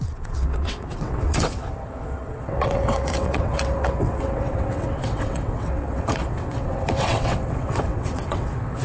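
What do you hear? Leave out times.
Plastic dashboard trim on a minivan being pried loose.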